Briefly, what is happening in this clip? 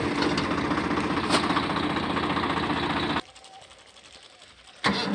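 Small electric toy motor and its exposed gear train whirring and rattling as a homemade mini tractor drives along towing a trolley.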